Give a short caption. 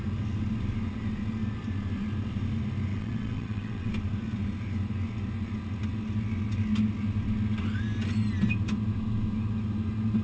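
Steady low drone inside an airliner's cockpit as it taxis, engines at idle, with a few faint clicks scattered through it.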